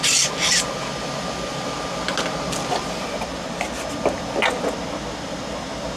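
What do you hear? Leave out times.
Short clicks and rattles of plastic and small metal parts as a 3D-printed magnet dispenser pen and its metal rod are handled and set down on a wooden bench.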